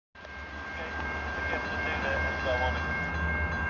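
A steady low rumble with a constant high-pitched whine, fading in at the start, with faint voices in the background.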